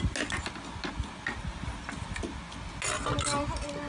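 Metal spoon and fork clinking and scraping against a plastic plate: scattered light clicks, busiest about two and a half seconds in.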